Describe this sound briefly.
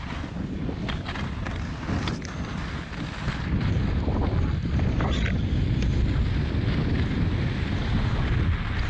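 Wind buffeting an action camera's microphone while skiing downhill, mixed with the scrape of skis on snow.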